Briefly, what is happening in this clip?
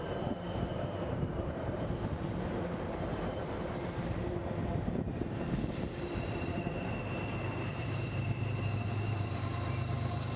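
Canadian Pacific double-stack intermodal freight train passing close by. The cars rumble steadily while high-pitched wheel squeals come and go as the train takes the curve.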